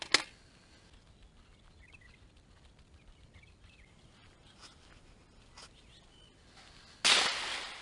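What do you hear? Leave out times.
AR-15 carbine gunshots on an outdoor range: a string of sharp single reports, some coming in quick pairs.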